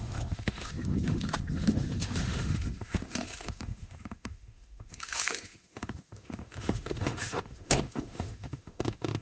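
Water sloshing and splashing beside the boat as a hooked perch thrashes at the surface and is lifted aboard, with scattered clicks and knocks of handling; a sharp knock near the end is the loudest sound.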